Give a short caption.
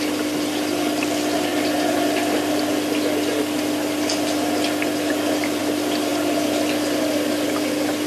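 Aquarium water trickling steadily over a constant low hum, with scattered faint drip-like ticks: a tank filter running.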